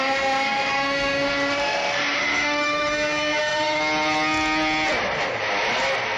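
DNE 1725 cc four-cylinder two-stroke snowmobile engine pulling at full throttle on a dynamometer without nitrous, its loud steady note climbing slowly in pitch. About five seconds in, at the end of the pull, the clean note breaks up into a rough, noisy sound.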